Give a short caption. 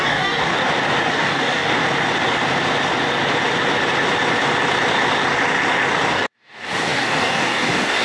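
Truck engine running loud and steady.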